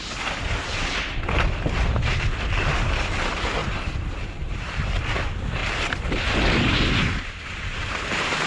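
Wind buffeting a skier's camera microphone at speed, over the hiss and scrape of skis carving across chopped-up packed snow. The wind rumble eases near the end as the pace slows.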